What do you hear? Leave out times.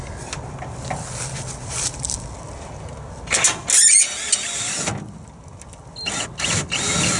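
Cordless drill running in two short spells.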